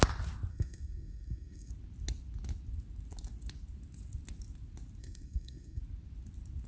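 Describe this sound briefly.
Large wood bonfire burning with a steady low rumble, crackling with scattered pops.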